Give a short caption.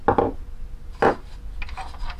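Clicks, taps and a short clatter of plastic and metal parts being handled inside an opened Kodak Carousel 5200 slide projector.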